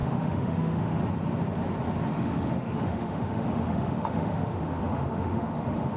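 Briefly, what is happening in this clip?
Vehicle travelling at road speed: a steady rush of wind and road noise.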